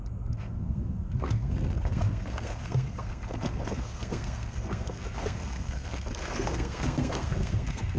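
Water splashing and knocking against a kayak, a busy run of sharp irregular splashes and bumps starting about a second in, over steady wind rumble on the microphone: a hooked cobia being brought alongside and landed.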